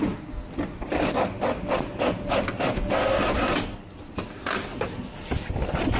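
Epson L6490 ink-tank inkjet printer printing a test page: its mechanism runs in a quick series of short strokes, then gives a sharp click about four and a half seconds in.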